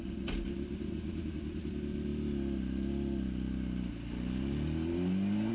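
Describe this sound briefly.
Racing sidecar outfit's engine idling steadily.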